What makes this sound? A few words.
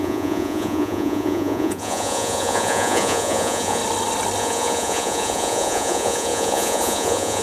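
washing machine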